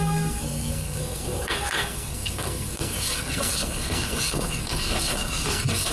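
Spoon stirring and scraping in a pan of milk being boiled down on low heat for rabdi, with scattered light scrapes and clicks against the pan.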